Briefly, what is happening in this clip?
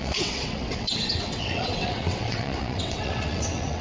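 Sharp, irregular cracks of badminton rackets striking shuttlecocks during doubles rallies, over a murmur of voices in a large sports hall.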